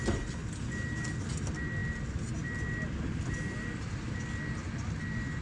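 Kobelco excavator's diesel engine running with its travel alarm beeping at an even pace, a little faster than once a second, the beeping stopping near the end. A single sharp knock comes about a third of a second in.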